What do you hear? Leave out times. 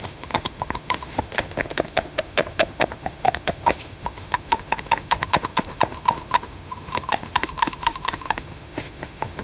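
Fingers working the cap and glass body of a nail polish bottle, making quick clicks and taps with a slight glassy ring.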